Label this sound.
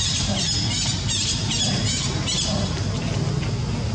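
monkey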